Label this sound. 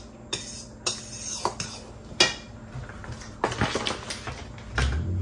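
fork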